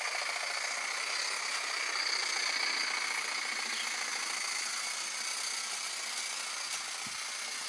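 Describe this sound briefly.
Coal-fired model steam locomotive running on garden railway track.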